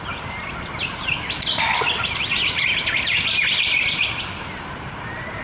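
A bird calling in a burst of rapid, busy chirps that starts about a second in and stops after about three seconds, over a faint steady background hiss.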